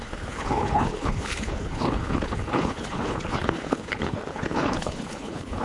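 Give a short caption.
Mountain bike rolling downhill over a rough, rocky trail: tyre noise and scattered knocks and rattles over the stones, with wind buffeting the microphone. The noise rises and falls with the terrain.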